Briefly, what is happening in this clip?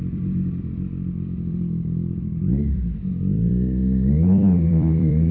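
2020 Triumph Street Triple RS 765 cc inline-three running through an SC Project S1 exhaust with the baffle removed, on a fresh ECU remap.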